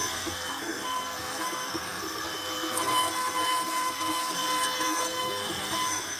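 ShopBot CNC router running steadily, its spindle whining as a V-bit carves a walnut board.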